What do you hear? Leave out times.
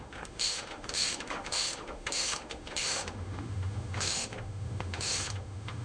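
Hand ratchet wrench clicking through a series of short strokes on a big-block engine's rocker shaft, ending in a quick run of fast clicks.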